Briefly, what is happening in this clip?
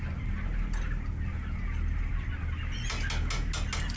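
A large flock of broiler chickens chattering and clucking over the steady hum of shed ventilation fans.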